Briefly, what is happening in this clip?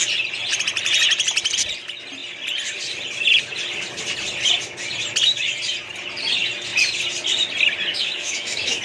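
A flock of caged budgerigars chattering and warbling, a dense, unbroken mix of chirps and squawks.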